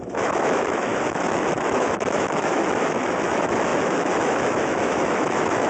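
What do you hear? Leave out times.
Steady rushing noise of an iceboat sailing across lake ice: the runners hissing over the ice, mixed with wind buffeting the microphone.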